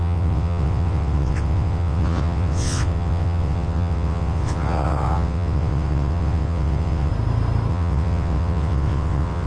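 Motorcycle engine idling steadily, a low even drone, with a couple of faint clicks.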